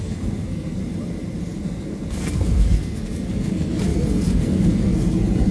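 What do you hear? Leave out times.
Boeing 737-800 landing, heard from a cabin window seat.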